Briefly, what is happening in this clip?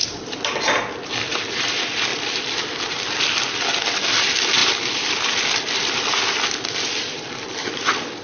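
Bubble wrap crinkling and rustling as it is pulled off a cardboard box, with louder crackles now and then.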